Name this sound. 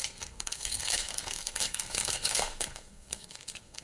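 foil wrapper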